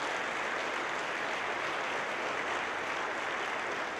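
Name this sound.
applause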